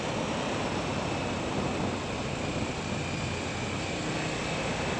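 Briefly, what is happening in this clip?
Motorcycle riding at about 40 mph: wind rushing over an action camera's microphone, with the engine running underneath, its note shifting slightly through the curves.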